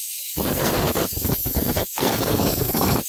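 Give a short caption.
Angle grinder with an abrasive disc grinding along a hammer's metal handle.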